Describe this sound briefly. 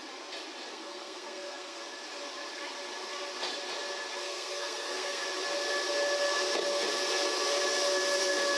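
Three-car train of Kumoya 145 cars with a Kuha 117 car between them passing slowly close by, with a steady whine at several pitches over the running noise.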